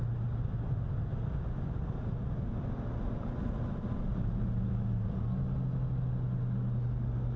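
Triumph Street Triple RS three-cylinder engine running at steady mid revs as the bike rolls off through a bend, under heavy wind rush on the helmet-mounted microphone. The engine note settles a little lower about five seconds in.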